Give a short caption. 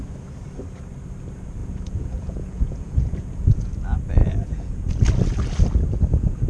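Wind on the microphone and water lapping against a bass boat's hull, with scattered knocks and clunks on the deck as fish are handled at the livewell.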